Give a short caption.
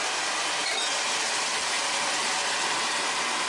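A metal spoon clinking and knocking against a stainless steel pot over a steady hiss.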